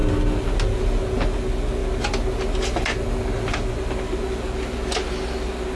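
Symphonic record player switched on, with a 45 rpm record on the turntable: a steady hum under scattered sharp mechanical clicks and ticks from the tonearm and changer mechanism being handled, the loudest about two and a half seconds in.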